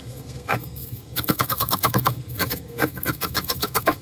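Felting needle stabbing rapidly and repeatedly into core wool wrapped on a wire armature, a run of short soft ticks starting about one and a half seconds in.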